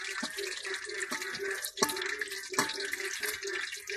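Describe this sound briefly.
Pumpkin fritters deep-frying in hot oil in an aluminium wok: steady sizzling with dense crackling.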